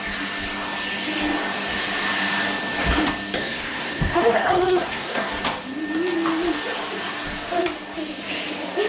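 Numatic canister vacuum cleaner running steadily with a high motor whine as its floor tool is pushed over carpet, with a few low knocks partway through.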